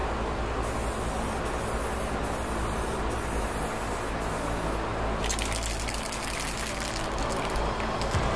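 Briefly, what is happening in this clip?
Aerosol spray can hissing steadily as candy green paint goes on in passes, over a steady low hum.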